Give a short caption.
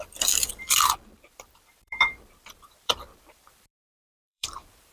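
Close-miked chewing of crisp pani puri.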